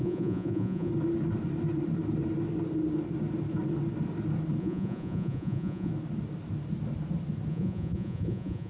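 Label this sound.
steam locomotive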